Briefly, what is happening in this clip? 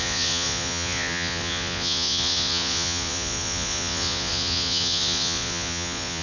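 Birds calling and chirping over a steady background hiss.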